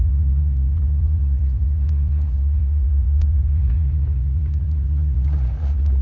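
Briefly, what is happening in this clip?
Jeep engine idling low and steady.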